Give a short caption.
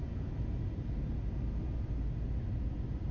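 Steady cabin noise inside an Airbus A321-231 airliner in flight on approach: a deep, even rumble of airflow and its IAE V2500 turbofan engines, with a few faint steady hums above it.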